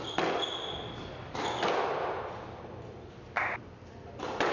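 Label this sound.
squash ball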